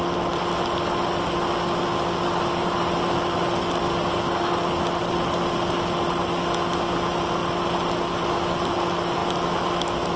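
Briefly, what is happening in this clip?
Bixler 1.1 electric FPV plane in flight, heard through its onboard camera: the Turnigy 2826 brushless outrunner motor and 8x3.4 propeller running at steady throttle as a held hum of several tones, under a steady rush of wind noise.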